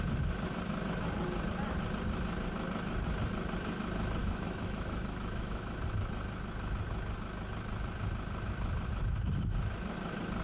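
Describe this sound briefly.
A motor vehicle engine idling with a steady hum.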